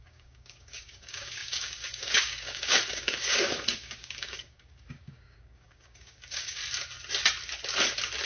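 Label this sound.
card pack wrapper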